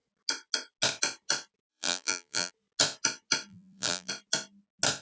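Sharp percussive taps playing the contragalopa rhythm (two sixteenth notes then an eighth note), repeated in groups of three strokes at about one group a second, as a demonstration of the cell on a quarter-note pulse.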